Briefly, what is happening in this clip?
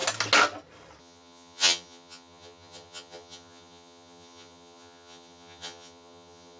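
Plastic clicks, knocks and clatter of an HP LaserJet Pro M278–M283 laser printer's casing and panels being handled and turned upright on a counter.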